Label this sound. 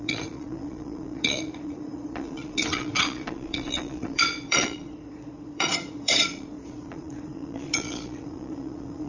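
cutlery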